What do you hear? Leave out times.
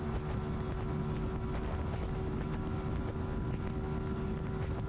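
125 cc single-cylinder motorcycle engine running at a steady speed under heavy wind rush on the microphone.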